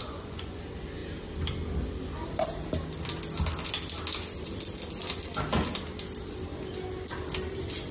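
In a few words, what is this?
frying pan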